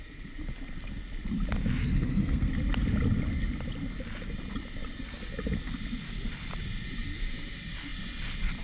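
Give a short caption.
Scuba diver's breathing heard underwater through a GoPro housing.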